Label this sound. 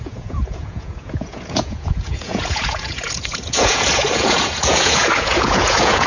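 water splashing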